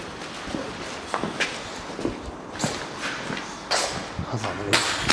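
Footsteps scuffing over grit and debris on a concrete floor: irregular steps with short knocks, and two louder gritty scrapes in the second half.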